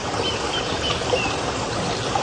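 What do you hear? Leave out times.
Steady rushing of running water.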